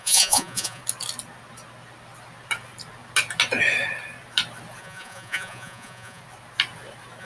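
Light, irregular clicks and taps of makeup brushes and small cosmetic items being handled while she searches for a brush.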